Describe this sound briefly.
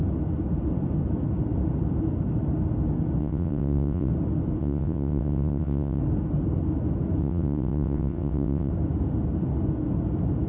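Steady low-pitched cabin noise of a Boeing 737-700 in flight, its CFM56 engines and rushing airflow heard from inside the cabin at a window seat by the wing. The noise stays even throughout.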